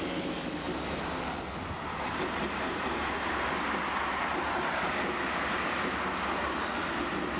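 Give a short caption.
Busy street traffic with a modern light-rail tram passing: a steady mix of road vehicles and the tram running along its track.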